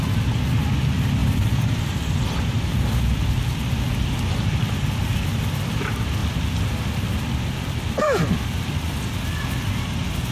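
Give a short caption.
Steady low outdoor background rumble.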